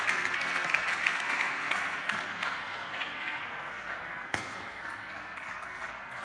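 Spectators' applause and crowd noise dying away, then a table tennis ball being hit and bouncing in a few sharp clicks near the end.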